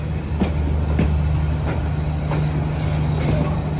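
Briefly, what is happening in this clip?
Vietnam Railways passenger coaches rolling past on the track, their wheels clacking irregularly over rail joints.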